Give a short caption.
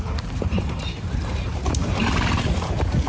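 Hoofbeats of a ridden horse moving over a sand arena surface.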